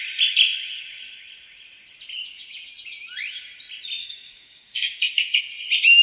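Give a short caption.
Several songbirds singing at once without a break: high chirps, rapid trills and downward-sliding whistled phrases overlapping one another.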